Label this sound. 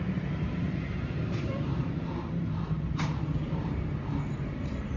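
traffic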